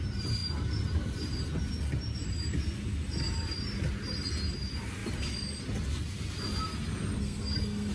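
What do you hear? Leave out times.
Loaded coal hopper cars rolling past at close range down a steep grade: a steady rumble of steel wheels on rail, with wheel squeal.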